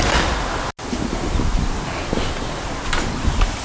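Low, steady background noise with a few faint, light clicks about three seconds in. The sound cuts out completely for a moment about a second in.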